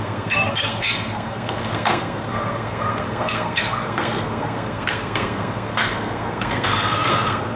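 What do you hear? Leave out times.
Steel spatulas chopping and scraping on a frozen cold plate, working crushed Oreo cookies into liquid cream base for rolled ice cream.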